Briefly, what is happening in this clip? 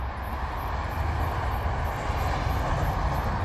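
Paper and cardboard catching and burning.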